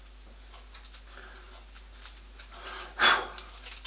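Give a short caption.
End mill on a vertical milling machine facing off a small metal spacer clamped in a vise. After a few light clicks.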